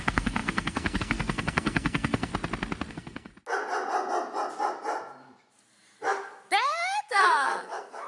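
A fast whirring pulse like spinning rotor blades, about ten pulses a second, stops sharply a little under three and a half seconds in. A dog then snarls roughly and gives two barks that rise and then fall in pitch.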